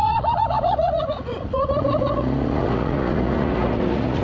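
A motor vehicle engine running, its pitch rising and easing around the middle, with a high wavering tone over the first second and a shorter one about two seconds in.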